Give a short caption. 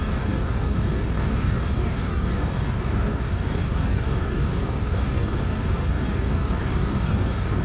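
Helicopter's engine and rotor noise heard from inside the cabin: a loud, steady drone with a faint high whine above it.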